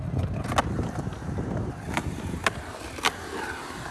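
Skateboard wheels rolling on a concrete skatepark bowl, a rumble that fades after the first couple of seconds, with four sharp clacks of boards striking the concrete.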